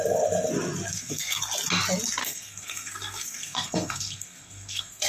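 Hot tempering sizzling in the covered pot, dying away over the first second, then a few scattered clinks and knocks as the metal lid and pot are handled.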